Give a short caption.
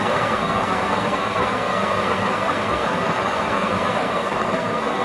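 Used-oil burner stove running with a blue flame.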